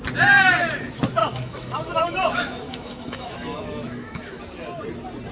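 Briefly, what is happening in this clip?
Players' shouts and calls over background chatter during a jokgu rally.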